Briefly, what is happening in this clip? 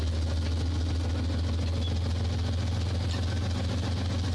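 Heavy railway diesel engine idling steadily, a deep even hum with a fine throb.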